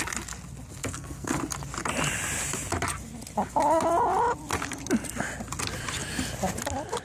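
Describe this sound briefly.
Chickens clucking close by.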